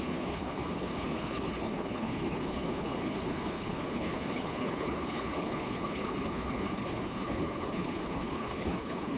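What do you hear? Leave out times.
A Seoul Subway Line 8 train running between stations, heard from inside the passenger car: a steady rumble of wheels on rail and running gear, with a faint high whine that comes and goes.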